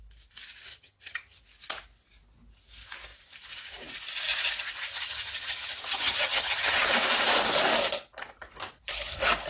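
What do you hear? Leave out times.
Crunchy slime being made.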